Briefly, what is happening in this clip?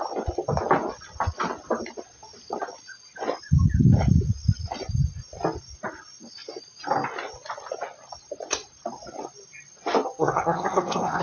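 Steady, high-pitched drone of a tropical insect chorus, with scattered small knocks and patches of low rumble in between.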